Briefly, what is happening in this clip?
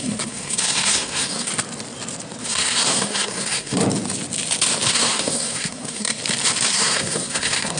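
Hands crushing and crumbling soft, sandy cement blocks: a run of irregular gritty crunches, with crumbs and grit falling back onto a pile of dry powder.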